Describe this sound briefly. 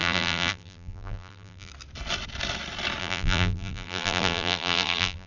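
Tip of a wooden walking stick scraping through gravelly dirt in long drawn strokes.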